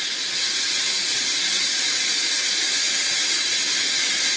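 Pressurised steam from a small homemade boiler hissing steadily and loudly as it escapes through the line to the steam engine.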